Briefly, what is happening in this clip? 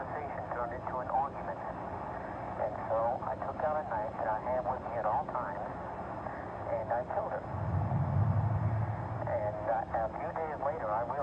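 Tape-recorded telephone call: a man's voice speaking, thin and narrow-sounding as over a phone line, over a steady hiss.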